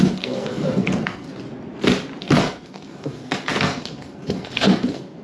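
A cardboard shipping box being cut open with scissors and its flaps pulled back. Scratchy cutting and rustling is broken by several sharp cardboard cracks and snaps.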